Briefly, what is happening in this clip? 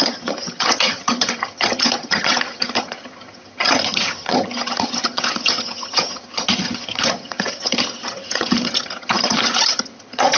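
Slime being kneaded and squeezed by hand in a bowl: a run of sticky clicks, crackles and squelches as air pockets pop.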